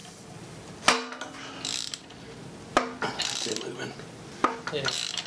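Ratchet wrench turning a bolt at the crankshaft balancer of a 5.3-litre LS V8 block, in three strokes. Each stroke is a sharp metallic clank with a brief ring, followed by ratchet clicking as the handle swings back.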